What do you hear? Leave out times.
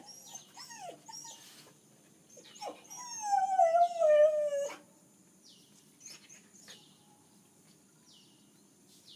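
A 9-month-old Samoyed whimpering in a few short falling cries.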